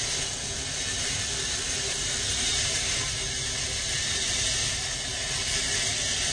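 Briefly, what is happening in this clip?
Rotary carving handpiece running a diamond bit at a few thousand RPM, grinding into wet fire agate, over the steady hiss of two dust-collection vacuums. The grinding grows louder in two long stretches.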